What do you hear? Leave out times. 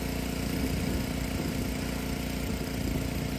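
Gas pressure washer's Honda engine running steadily while its wand sprays a jet of water that hisses against metal siding.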